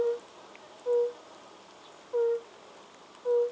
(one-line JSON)
{"date": "2022-07-10 18:10:00", "description": "Pakalnės, Lithuania, European fire-bellied toads in small pond. Drizzling rain.", "latitude": "55.43", "longitude": "25.47", "altitude": "159", "timezone": "Europe/Vilnius"}